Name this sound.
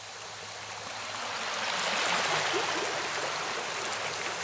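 water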